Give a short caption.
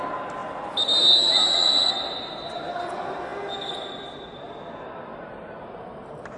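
A futsal ball being kicked and bouncing on the hard floor of an echoing indoor sports hall, amid shouting from players and spectators.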